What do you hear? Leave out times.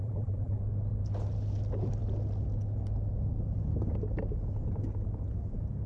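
Steady low rumble with a constant hum aboard a bass boat on open water.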